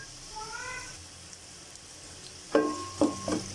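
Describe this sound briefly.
A spatula scrapes and knocks against a metal pot, stirring sliced onions frying in oil, over a steady sizzle. The strokes come in bunches, and the pot rings briefly after the sharper hits.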